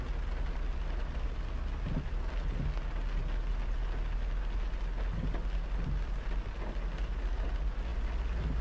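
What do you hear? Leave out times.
A car driving on a rain-soaked expressway: rain hitting the car and the hiss of tyres on the wet road over a steady low road rumble, with many short soft taps throughout.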